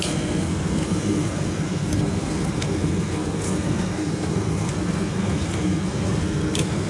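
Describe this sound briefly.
Steady low machine drone with a few short light clicks and taps scattered over it, a cluster of them late on, fitting a screwdriver and fingers working on a switch fitting inside the machine.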